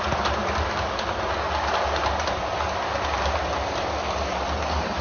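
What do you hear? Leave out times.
OO gauge model trains running on the track, with rapid light clicking from the wheels and running gear.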